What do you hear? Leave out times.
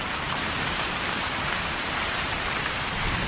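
Steady rain falling through a thunderstorm, with low thunder rumbles.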